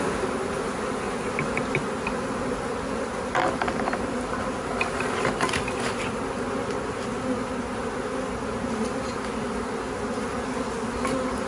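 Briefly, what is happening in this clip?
A swarm of honeybees buzzing steadily as it is tipped into a hollow log hive.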